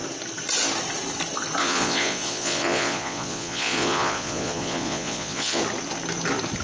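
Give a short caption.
Metal spoon stirring a thick stew in a metal pot, scraping through the stew and clinking irregularly against the sides of the pot.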